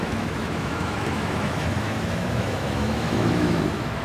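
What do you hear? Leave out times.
Classic race car engines revving as the cars accelerate past one after another, each engine note climbing in pitch as it pulls away.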